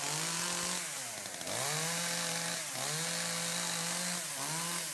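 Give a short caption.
Gas chainsaw running.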